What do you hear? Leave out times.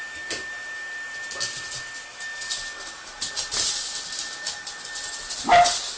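Shetland sheepdogs' claws clicking and scrabbling on a wooden floor as they dart about.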